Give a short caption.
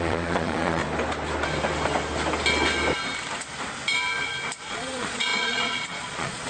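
Passenger cars of a steam excursion train rolling past with a rumbling clickety-clack and a steady low drone.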